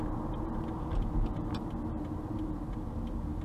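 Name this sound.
car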